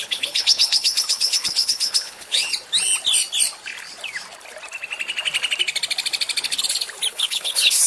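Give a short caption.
Small songbirds singing fast, high-pitched trills and chattering phrases.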